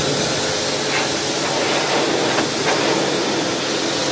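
Kärcher pressure washer jet spraying water against a car's bodywork: a steady hiss of spray.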